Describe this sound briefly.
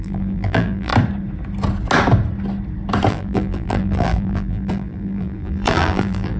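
Bottom case of a Dell Latitude 7450 laptop being pried off with a plastic pry tool: irregular clicks, snaps and knocks as its clips come loose.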